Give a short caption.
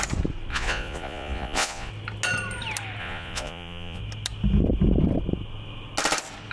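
Suppressed 300 Blackout AR-pattern rifle with a Dead Air Sandman Long suppressor fired semi-automatically: a string of shots, some in quick pairs.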